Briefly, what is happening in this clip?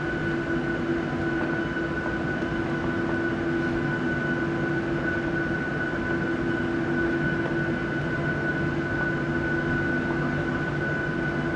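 Jet airliner's turbofan engines at low taxi power, heard inside the cabin.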